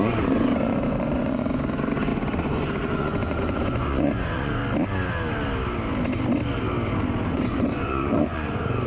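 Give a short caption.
Two-stroke dirt bike engine revving up and down under hard riding, its pitch climbing and dropping as the throttle is worked.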